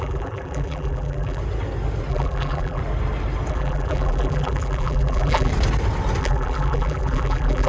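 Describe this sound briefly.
Semi truck's diesel engine heard from inside the cab as the truck drives off. Its low drone steps up and down in pitch through the gears, with a few short squeaks.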